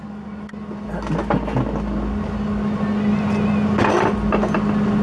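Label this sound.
welding arc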